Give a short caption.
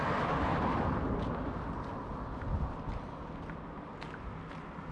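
A car drives past.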